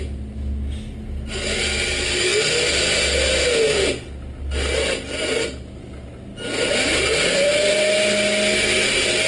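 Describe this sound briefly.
1/14-scale RC Scania 6x4 truck's electric motor and gearbox whining as it drives, the pitch rising and falling as it speeds up and slows down. The sound drops out briefly several times as the truck stops.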